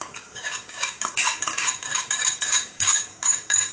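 Metal spoon scraping and tapping against a small metal bowl, knocking ginger, garlic and green chilli paste into a kadai; a quick, irregular run of clinks, loudest about three seconds in.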